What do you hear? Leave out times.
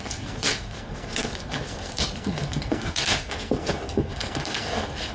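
Printed wrapping on a parcel box being torn and peeled off by hand, with irregular sharp crackles and short rips of crumpling wrapping.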